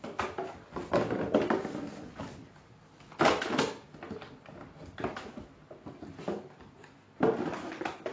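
Two Rottweiler puppies play-fighting: scuffling and scrabbling on newspaper and a wooden floor, with knocks and rustling in irregular loud bursts.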